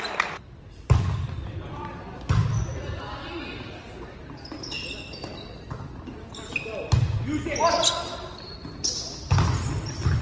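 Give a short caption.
Volleyball rallies: about a dozen sharp thuds of the ball being hit and striking the hardwood floor, among players' shouts and voices, echoing in a large gymnasium.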